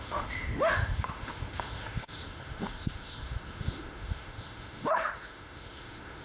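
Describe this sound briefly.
A dog barking now and then: single barks.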